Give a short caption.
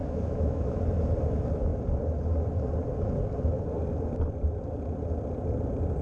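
Wind buffeting a bicycle-mounted action camera's microphone while riding, a steady low rumble with road noise underneath.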